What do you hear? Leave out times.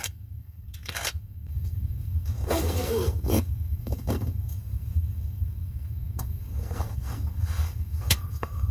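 Small steel file rasping across the teeth of a crosscut saw in quick, short strokes as the saw is sharpened.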